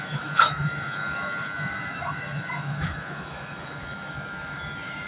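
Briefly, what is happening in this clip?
Medway electric locomotive moving slowly through the station, giving a steady whine of several held tones over a low hum.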